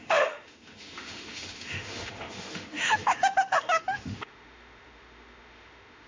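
A person laughing: one loud burst just after the start, then a quick run of ha-ha bursts about three seconds in. It cuts off suddenly about four and a half seconds in, leaving a faint steady hiss.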